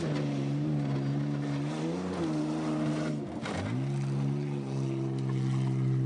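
Pickup truck engines running hard at high revs on a dirt tuff-truck course. The engine note rises briefly twice, drops sharply about three and a half seconds in and climbs back, then holds a steady high rev.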